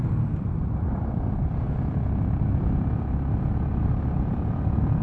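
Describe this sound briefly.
Royal Enfield Continental GT's single-cylinder engine running steadily as the motorcycle rides along, heard over steady wind rush on the helmet-mounted microphone.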